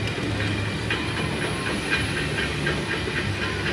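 Amusement-ride car running along its track, a steady rumble with light clicking from the wheels.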